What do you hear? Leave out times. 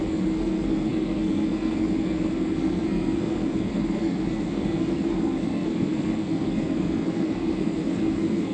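Boeing 767-300's twin jet engines heard from inside the cabin, a steady hum with a strong low drone, as the airliner rolls on the ground.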